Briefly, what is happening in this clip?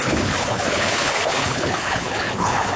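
Water sloshing and splashing against a boat's hull as a bull shark thrashes alongside, with a few short sharp splashes or knocks through it and wind on the microphone.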